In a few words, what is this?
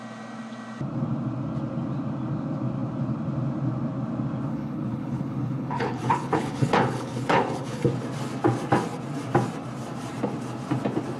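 grill scraper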